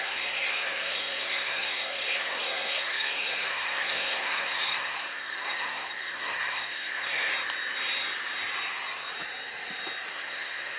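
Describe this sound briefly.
Corded stick vacuum cleaner running steadily with a constant high whine, its floor nozzle being pushed back and forth across foam floor mats.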